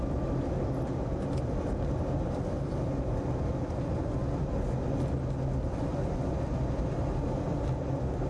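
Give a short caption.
Airliner cabin noise during the landing rollout: a steady engine and airflow rumble as the aircraft slows on the runway.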